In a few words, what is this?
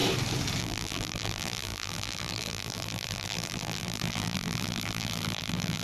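wok and ladle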